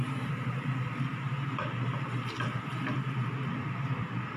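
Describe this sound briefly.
Spatula scraping and knocking against a nonstick frying pan as fried chicken pieces are scooped out.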